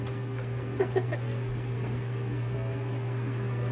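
Steady low hum of a kitchen vent fan running over the stove, with a few faint clicks about a second in.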